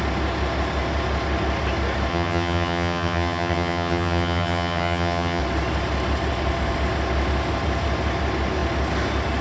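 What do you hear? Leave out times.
Diesel engine of a KiHa 40 railcar idling steadily, a low even throb.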